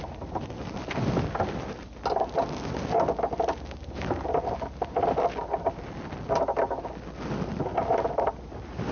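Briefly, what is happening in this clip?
Handling rustles and small metal clicks as a flexible water supply line is threaded onto a brass tee fitting on a recirculating pump and tightened with a wrench, in irregular short bursts.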